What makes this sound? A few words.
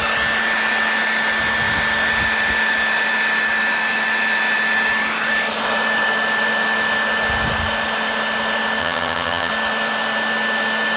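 blower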